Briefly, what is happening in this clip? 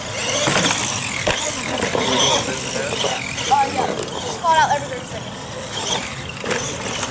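R/C monster truck driving on turf.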